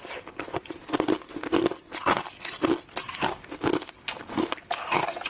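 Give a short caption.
Hard clear ice being bitten and chewed close to a clip-on microphone: a dense, irregular run of sharp cracks and crunches that continues throughout.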